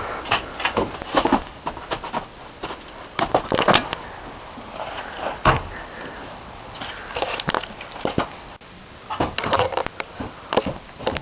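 Scattered knocks, clicks and rustling handling noises at irregular intervals, with the sharpest knocks about three and a half and seven and a half seconds in.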